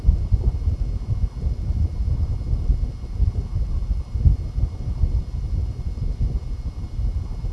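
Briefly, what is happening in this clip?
Steady low rumble of microphone handling noise from a hand-held recording.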